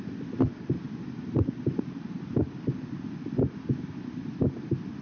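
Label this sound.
heartbeat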